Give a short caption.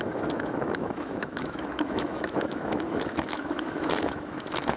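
Bicycle riding in city traffic, heard through a bike-mounted camera.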